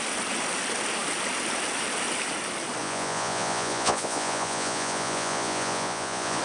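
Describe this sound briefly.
Shallow rocky creek rushing over stones.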